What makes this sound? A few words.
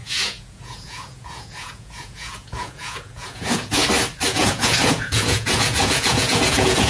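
shoe brush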